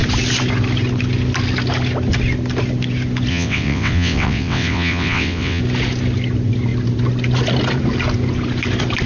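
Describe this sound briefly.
Boat engine idling with a steady low hum, with irregular light clicks and taps over it from the rod and spinning reel being worked while jigging.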